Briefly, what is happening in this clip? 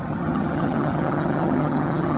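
JCB backhoe loader's diesel engine running under load, revving up and easing back several times as the front loader bucket pushes and lifts soil.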